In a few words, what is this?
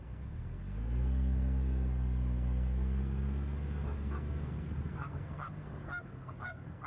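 goose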